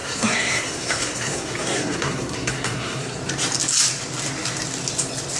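Rustling and light clicks of a Ruffwear dog boot being handled and fitted onto a dog's paw, with a louder sharp scrape about four seconds in.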